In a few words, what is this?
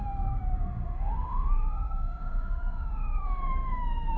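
siren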